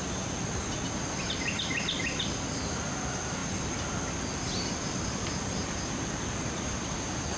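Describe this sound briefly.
Outdoor ambience of wild birds.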